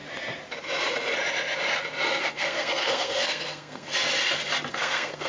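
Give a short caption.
A plastic action figure on its plastic display stand being turned by hand on a tabletop: a scratchy rubbing and scraping that comes and goes in uneven surges.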